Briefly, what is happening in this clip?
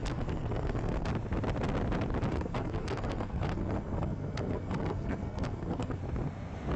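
Wind buffeting the microphone on a moving touring motorcycle, loud and gusty, over the steady drone of the engine and road noise.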